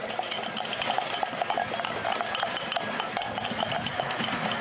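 Busy outdoor bustle from a procession of children's bicycles and pedal go-karts: a dense clatter of many small clicks and rattles over a steady noisy bed.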